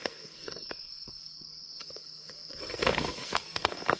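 A bag of diatomaceous earth rustling and crinkling as a hand scoops the powder out. It is briefly at the start and loudest in the last second and a half. Behind it, insects chirr in one steady high note.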